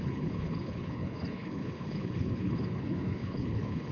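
Steady vehicle rumble with a high-pitched insect chorus outside, which sounds in long pulses broken by short gaps about every second and a half. The rumble drops away sharply near the end.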